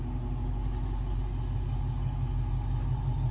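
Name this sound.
car engine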